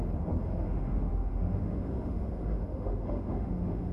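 Copa Truck racing trucks' diesel engines running as a steady low rumble on a wet track.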